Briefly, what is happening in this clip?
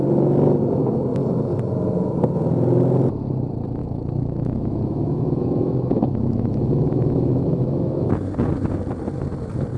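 Onboard sound of a boxer-twin adventure motorcycle being ridden: the engine runs steadily under a rush of wind and road noise.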